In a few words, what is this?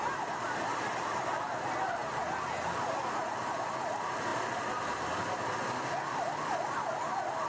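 siren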